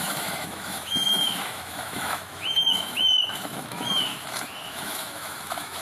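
Wrapping paper and a cardboard box rustling and tearing as a Bengal tiger claws and bites into it, to get at the ox bones inside. Over it come about five short, high chirps, the loudest pair about two and a half seconds in.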